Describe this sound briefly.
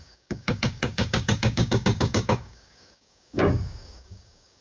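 Hammer blows on wooden planks, coming in quick runs of strikes with pauses between, as boards are nailed onto a timber frame.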